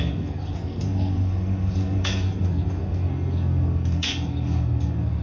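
Barber's scissors snipping through short hair, a few sharp snips about two seconds apart, over a steady low hum.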